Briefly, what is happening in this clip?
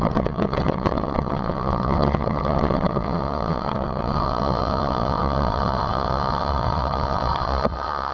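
Wind rushing over the helmet or chest camera's microphone while a downhill mountain bike rides a rough dirt trail, its knobby tyres rolling and its frame and chain rattling and knocking over bumps throughout.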